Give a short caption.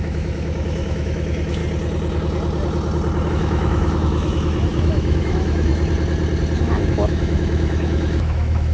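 A heavy engine running steadily at low speed, a continuous low hum.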